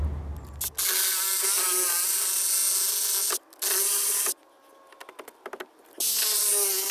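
Reciprocating saw (Sawzall) cutting off the protruding tips of the ramp's wooden boards, in three bursts: a long one about half a second in, a short one, and another near the end. Each is a steady motor whine with a cutting hiss that stops abruptly.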